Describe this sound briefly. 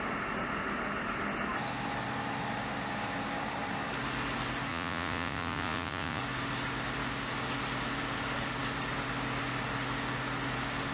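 Fire engine's engine and pump running with a steady hum under a broad rushing noise of fire and hose water.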